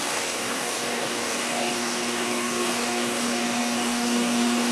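Steady roar of a warship's engine-room machinery, with a few steady humming tones coming in about one and a half seconds in.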